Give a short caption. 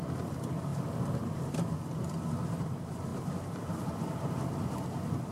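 Steady engine and road noise from inside a car driving slowly behind a group of road cyclists.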